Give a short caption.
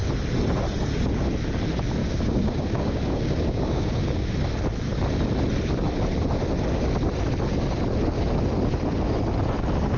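DJI Agras T40 agricultural spraying drone hovering low overhead, its coaxial rotors running with a loud, steady drone and rotor downwash buffeting the microphone.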